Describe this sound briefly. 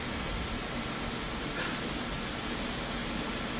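Snooker shot.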